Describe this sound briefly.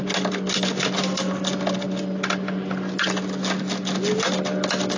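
Socket ratchet clicking in quick strokes as the nut on a car battery's negative terminal clamp is loosened, with a few louder metal clinks among the clicks.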